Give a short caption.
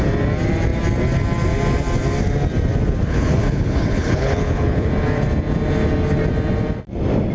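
Two-stroke Yamaha Aerox scooter engine, fitted with a DR70 cylinder kit and a Leovince TT exhaust, running at riding speed. Its pitch rises and falls with the throttle, over a steady rush of wind on the helmet-mounted camera.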